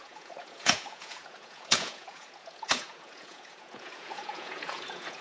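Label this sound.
snapping twigs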